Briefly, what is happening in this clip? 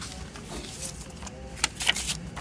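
Paper rustling and light taps as a CD lyric booklet is handled and laid down with its CD case, over a steady low hum.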